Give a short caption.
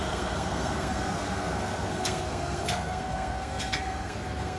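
Combine harvester and tractor with grain cart running in a corn field, heard as a steady deep engine rumble.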